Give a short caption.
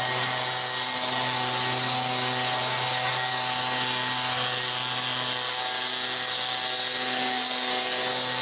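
Handheld leaf blower running steadily, blowing leaves off a lawn: a constant motor hum over the rush of air, wavering slightly as the blower is swung.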